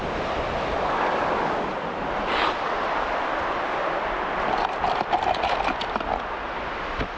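Surf breaking along the shore, with wind buffeting the microphone, a steady rushing. About five seconds in comes a quick run of small clicks and rattles as tackle is handled in a plastic tackle box.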